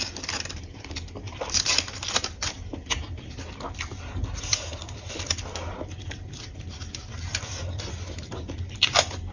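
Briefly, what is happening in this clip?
Close-miked eating of baked whole chicken: meat torn apart by hand and chewed, heard as faint, scattered clicks and crunches over a low steady hum.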